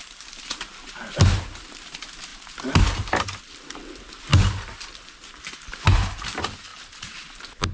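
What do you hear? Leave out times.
Wood being chopped with a blade.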